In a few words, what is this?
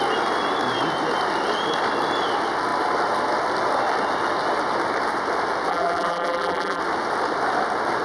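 audience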